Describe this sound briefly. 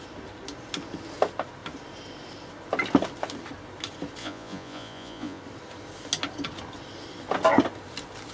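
Irregular clicks, scrapes and knocks of a screwdriver prising at the sawn-open rubber housing of a lightning arrester clamped in a vice, with occasional sharper clinks of the tool.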